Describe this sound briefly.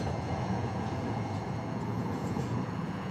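Electric streetcar passing.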